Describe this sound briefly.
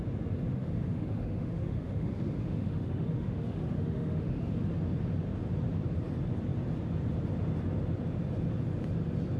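Steady low rumble of a jet airliner's engines and airflow heard inside the cabin during the descent to landing.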